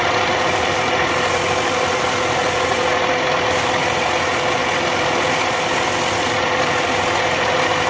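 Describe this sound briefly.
Wood lathe running steadily with a square-sectioned leg blank spinning, a dense mechanical noise with a steady hum.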